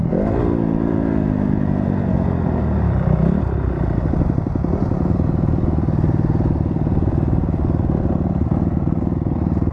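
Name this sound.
dirt bike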